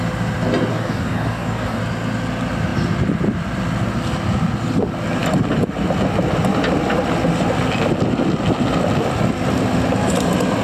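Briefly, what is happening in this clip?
Takeuchi TB290 compact excavator's diesel engine running, with clanking and crunching as the machine works its tracks over gravel.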